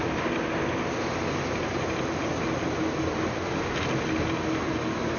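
Steady road and engine noise heard from inside a moving vehicle, with a low steady hum underneath.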